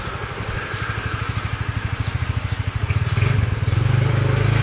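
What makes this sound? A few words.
nail gun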